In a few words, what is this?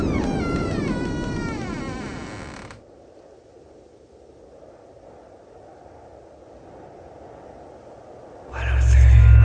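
rumble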